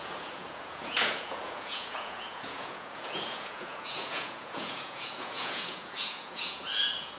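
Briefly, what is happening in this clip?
Birds calling outdoors.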